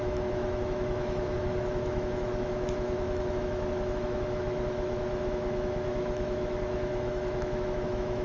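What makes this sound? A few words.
hum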